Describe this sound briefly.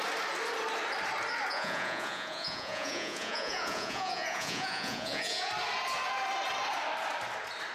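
Live indoor basketball game.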